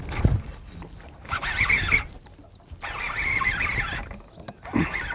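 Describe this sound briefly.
A largemouth bass hitting a topwater frog and thrashing at the surface: a series of loud water splashes.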